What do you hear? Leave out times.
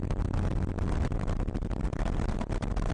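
1981 Porsche 911SC's air-cooled flat-six engine running hard at speed, heard from inside the stripped rally cabin, with road and wind noise. The sound is loud and steady, without sharp knocks.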